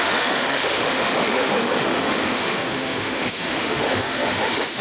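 Double-stack intermodal freight train's well cars rolling past close by: a loud, steady rumble and rattle of steel wheels on rail, with a brief high-pitched hiss about halfway through.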